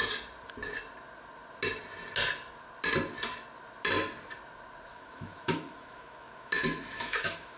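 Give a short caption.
Metal ladle clinking and scraping against the inside of a stainless steel cooking pot while the last of a vegetable stew is scraped out. Repeated sharp, ringing clinks at uneven intervals.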